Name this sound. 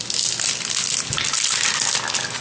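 packaging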